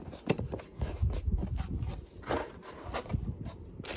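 Cardboard packaging of a camera box rubbing and scraping as the flaps are handled. Near the end, a plastic bag crinkles sharply as the wrapped camera inside is grabbed.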